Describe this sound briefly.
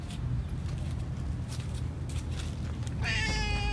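Black-and-white domestic cat meowing.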